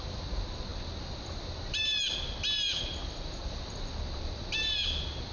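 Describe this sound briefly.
A bird giving short, harsh calls.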